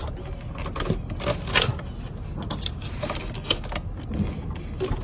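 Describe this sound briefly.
Small metal parts clicking, clinking and scraping as the shifter cable ends and their metal collar clips are worked loose by hand.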